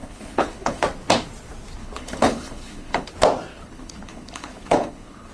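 Irregular thuds and knocks from a wooden-handled mop beating a man lying on a wooden floor, about eight blows at uneven intervals over five seconds.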